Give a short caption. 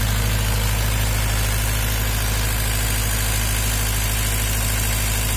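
Fawde diesel engine of a 20 kVA generator set running steadily at constant speed, a deep, even hum.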